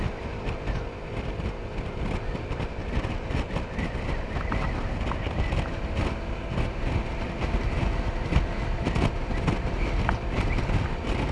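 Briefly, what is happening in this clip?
Motor scooter engine pulling away and gathering speed.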